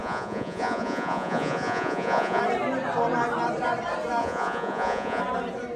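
Indistinct voices of several people talking over one another, with the echo of a large room.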